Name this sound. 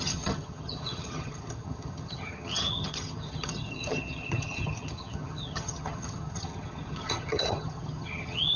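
bird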